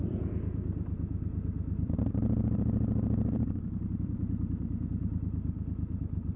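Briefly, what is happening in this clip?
Triumph Scrambler 1200 XC's parallel-twin engine heard from the rider's seat.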